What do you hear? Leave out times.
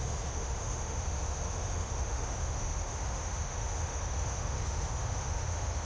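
Steady high-pitched chorus of insects, with a continuous low rumble underneath that is louder than the insects.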